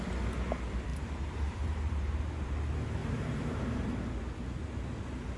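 Steady low rumble of outdoor city background noise, with no distinct event standing out.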